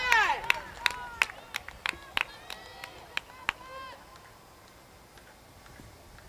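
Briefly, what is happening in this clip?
Players' voices calling out across an open lacrosse field: short high-pitched shouts that rise and fall, mixed with a scatter of sharp clicks.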